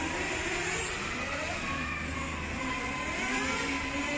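Several 1/10-scale nitro RC touring cars, Kyosho FW05T among them, with their small glow engines running around a track together, their overlapping whines rising and falling in pitch as the cars accelerate and brake.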